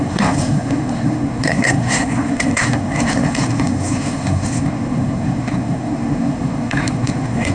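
Scattered light clicks and taps as a USB cable tester board is handled and cable plugs are pushed into its ports, a few around one and a half to two and a half seconds in and a few more near the end, over a faint steady hum.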